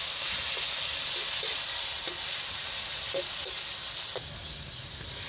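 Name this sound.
frying food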